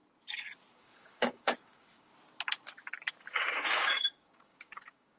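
Kitchen baking utensils being handled: two sharp knocks, a few light clicks, then a short metallic rattle with a ringing clink, the loudest sound, followed by a couple of faint clicks.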